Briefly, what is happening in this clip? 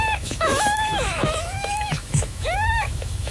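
Newborn kittens mewing faintly while nursing: a run of about five short, thin, high-pitched mews, some rising and falling, with a couple of soft clicks between them.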